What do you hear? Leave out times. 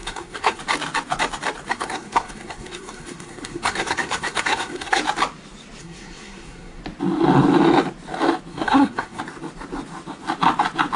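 Wooden stylus scratching the black coating off a scratch-art page in quick runs of short strokes.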